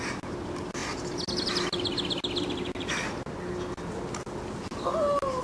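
A bird's rapid, evenly repeated trill for about a second and a half, followed near the end by a short whine that falls in pitch, over faint rhythmic huffing.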